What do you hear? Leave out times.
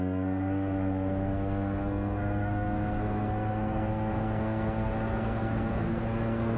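Yamaha maxi-scooter engine pulling away from a standstill.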